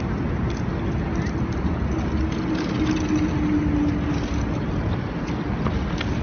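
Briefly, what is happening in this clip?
Street traffic ambience: a steady low rumble of passing road vehicles, with scattered light clicks and jingles.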